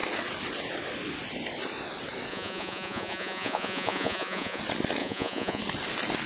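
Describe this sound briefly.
Steady rain falling, a dense even hiss with many small drop ticks running through it.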